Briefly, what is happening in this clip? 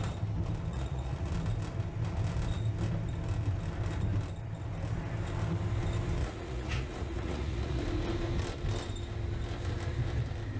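Wuppertal Schwebebahn suspension railway car running, heard from inside the cabin.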